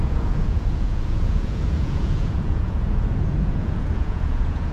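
Steady low rumble of outdoor street ambience, with no single clear source standing out.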